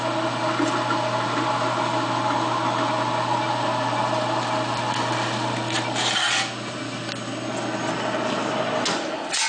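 Lockformer 18-gauge power flanger's 3/4 hp electric motor and forming rolls running steadily with a constant hum, as a curved piece of sheet metal is fed through to turn a radius flange. A brief noisy burst comes about six seconds in, then a couple of clicks, and the hum cuts off just before the end.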